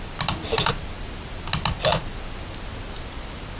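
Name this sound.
keyboard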